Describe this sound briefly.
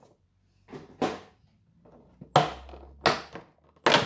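Cardboard and plastic packaging of a trading card collection box being handled and pulled open, incredibly loud. It gives a series of sharp crackles and snaps.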